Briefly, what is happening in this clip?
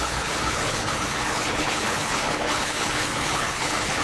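Oxy-fuel cutting torch flame hissing steadily while the steel plate is heated.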